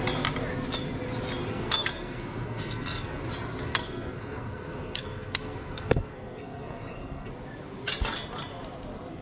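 Skis sliding over packed snow, with scattered sharp clicks and clinks of ski poles and gear and a louder knock about six seconds in.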